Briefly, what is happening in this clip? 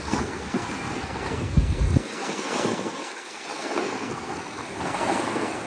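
Sea waves washing on the beach, with wind buffeting the microphone in gusts.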